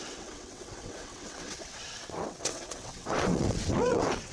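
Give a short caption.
Skis hissing and scraping over groomed snow, with wind rushing over the microphone during a fast run.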